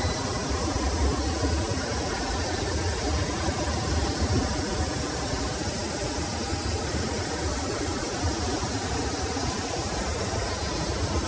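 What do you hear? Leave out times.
Steady outdoor background: a constant high-pitched insect chorus over a low, even rumble.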